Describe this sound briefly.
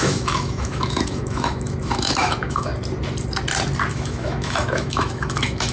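A German shorthaired pointer crunching and chewing a dehydrated pork neck bone, with irregular bone-cracking crunches and bites.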